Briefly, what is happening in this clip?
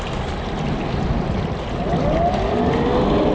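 Wind on the microphone and water lapping against jetty rocks.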